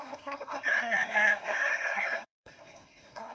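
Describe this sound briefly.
Domestic chickens.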